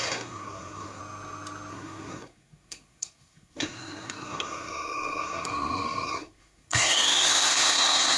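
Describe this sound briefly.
AEG Caffè Silenzio bean-to-cup espresso machine running a brew cycle: a few short motor runs.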